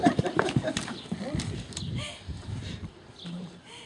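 Gordon Setter puppies yelping and whining over a person's voice, with sharp knocks and clatter in the first two seconds; the sounds die down after about three seconds.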